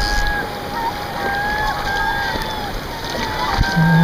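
Gulls calling: several overlapping, drawn-out mewing notes, each held about a second. A single sharp tap comes near the end.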